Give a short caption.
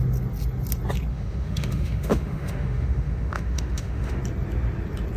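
Senegal bushbaby crunching a small dried fish.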